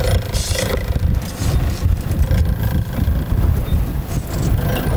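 Wind buffeting the microphone aboard a fishing boat at sea: a loud, gusting low rumble.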